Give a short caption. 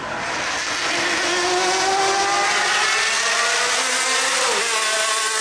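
1965 Honda RA272's 1.5-litre, 48-valve V12 at high revs as the car approaches.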